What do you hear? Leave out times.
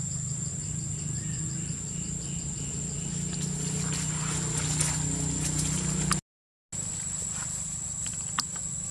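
Steady high-pitched drone of insects in the forest, with a low background rumble and a few scattered sharp clicks.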